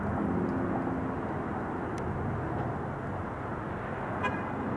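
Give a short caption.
Airbus A380's four Engine Alliance GP7200 turbofans rumbling at climb thrust as the jet climbs away after takeoff.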